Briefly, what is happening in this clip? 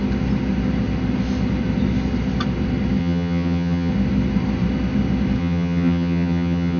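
Steady drone and hum of an airliner heard from inside the cabin while it stands on the ground, the engines and air systems running at a constant level.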